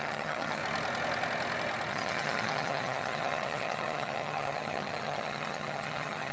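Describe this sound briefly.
Ford 950 tractor's four-cylinder gas engine running steadily as the tractor is driven.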